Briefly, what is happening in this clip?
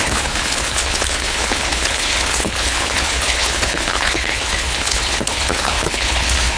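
Steady rain falling on an umbrella, with many individual drops tapping sharply on the fabric over an even hiss, and a low rumble underneath.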